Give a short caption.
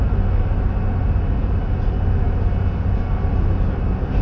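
Hakone pirate-ship cruise boat's engine running steadily under way: a constant low drone beneath an even rushing noise.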